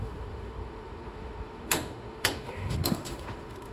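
The front brake rotor and hub of a 2006 Ford F-150 are turned by hand, with a few sharp clicks about two to three seconds in. The rubbing noise is the new brake pads dragging lightly on the rotor.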